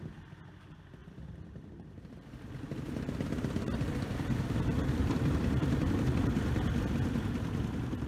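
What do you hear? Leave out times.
Truxor T50 amphibious reed cutter's engine running steadily as the machine drives through the canal, its tracks churning the water.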